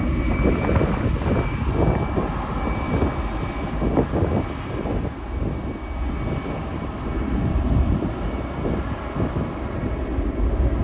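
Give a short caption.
An easyJet Airbus A320-family airliner's jet engines spooling up to take-off power.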